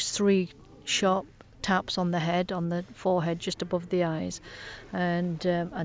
Paxton, Scottish Borders, UK - River Voices - Joanne Purvis, Paxton
Field interview on the banks of the River Tweed with net fisher Joanne Purvis of Paxton netting station. Jo describes the sights and sounds of traditional net fishing, against a background of river activity.
6 September 2013